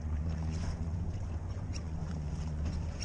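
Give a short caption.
Water lapping and splashing against a kayak's hull, with wind on the microphone and a low steady hum underneath.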